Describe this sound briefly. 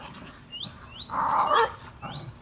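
Two basenjis making short, scattered vocal sounds.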